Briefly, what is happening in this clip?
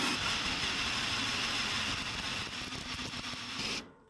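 Cordless hammer drill spinning a bi-metal hole saw into the galvanized steel wall of a stock tank.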